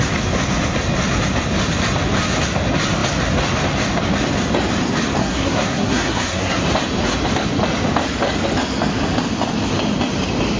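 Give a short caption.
Freight train cars, including empty centerbeam flatcars, rolling past close by: a steady noise of steel wheels running on the rails.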